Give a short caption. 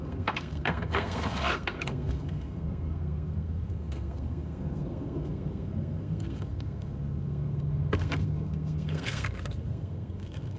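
Dry, dead succulent leaves being stripped off the stems by hand: scattered crackles and scrapes.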